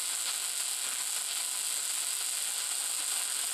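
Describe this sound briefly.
A steady machine hum with a whine.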